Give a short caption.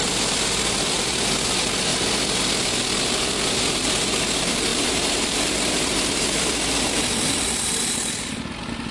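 Woodland Mills HM130MAX portable bandsaw mill's engine running, loud during two long passes of the blade through a black locust log.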